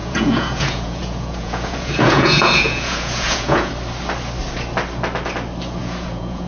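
Dishes and cutlery clinking and knocking at a meal table. A loud clatter comes about two seconds in, followed by scattered lighter knocks.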